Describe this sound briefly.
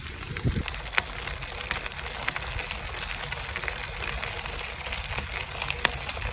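Catrike recumbent trike rolling along a gravel trail: a steady crunch of tyres on loose stone, sprinkled with small irregular ticks and crackles.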